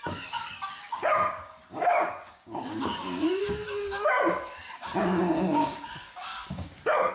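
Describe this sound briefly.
Great Weimar (Great Dane × Weimaraner cross) dog barking several times in short, loud barks.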